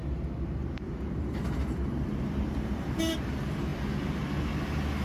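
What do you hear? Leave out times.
Steady engine and road rumble inside a moving Maruti Suzuki Eeco van at highway speed, with two short horn toots.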